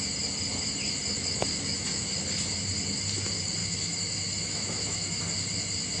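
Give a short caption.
Steady high-pitched chorus of night insects such as crickets, a continuous trill in several layers.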